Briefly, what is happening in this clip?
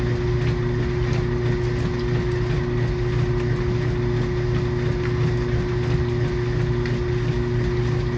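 KitchenAid washing machine running mid-cycle: a steady motor hum with a constant low tone that does not change.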